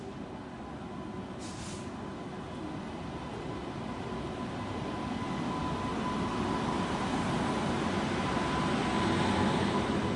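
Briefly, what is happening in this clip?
Passenger express train hauled by an electric locomotive rolling into the platform.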